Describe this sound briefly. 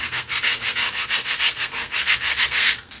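Sandpaper rubbed quickly back and forth by hand over the rusty steel blade of an old drawknife to take off the rust.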